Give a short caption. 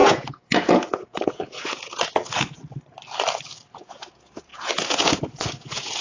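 Plastic shrink-wrap being torn and crinkled off a sealed box of trading cards.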